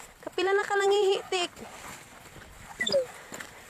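A person's drawn-out wordless vocal call, held steady for about a second and wavering at the end, followed about three seconds in by a short rising-and-falling vocal sound.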